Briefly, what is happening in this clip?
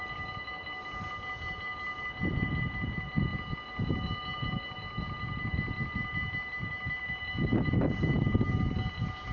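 Dutch automatic level-crossing warning bells ringing steadily while the crossing is closed and the half-barriers lower, with bursts of low rumble now and then.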